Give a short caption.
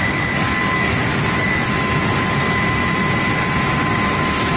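Glass grinding and edging machinery running: a steady, dense machine noise.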